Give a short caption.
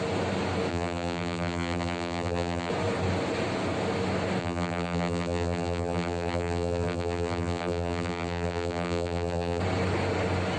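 Steady drone of running heavy machinery, a constant deep hum with a noisy wash over it that does not change.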